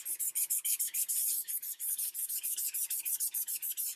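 Folded paper towel dampened with Goo Gone adhesive remover rubbed quickly back and forth over sticker residue on a paperback cover. It makes a scratchy swishing in even strokes, about six a second.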